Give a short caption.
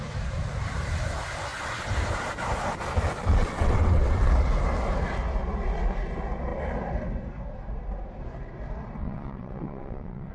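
F-15C Eagle fighter jet's twin turbofan engines at full takeoff power, a deep jet roar that builds as the aircraft lifts off and passes.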